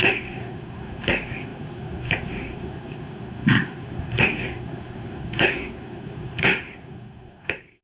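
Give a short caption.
Kitchen knife chopping vegetables on a plastic cutting board.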